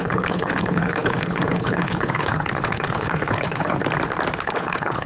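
A crowd applauding: dense, irregular clapping that goes on throughout, with a low hum underneath that fades out about halfway through.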